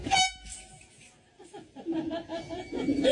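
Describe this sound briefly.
A short, loud horn blast.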